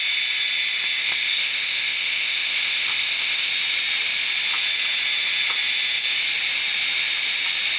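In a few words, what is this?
hiss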